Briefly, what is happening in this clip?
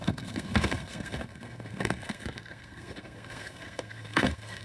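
Wrapping paper being torn and crumpled by hand as a present is unwrapped: irregular crinkling with a few sharp rips.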